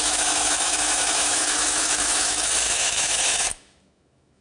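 Power ratchet running steadily as it spins out a throttle body mounting bolt, stopping abruptly about three and a half seconds in.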